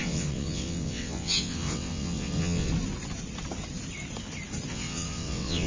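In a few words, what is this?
bird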